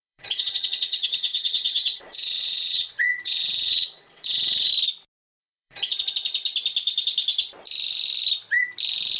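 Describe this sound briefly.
Small songbirds singing loudly.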